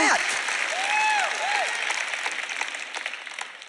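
Large arena audience applauding, the clapping fading away steadily over a few seconds.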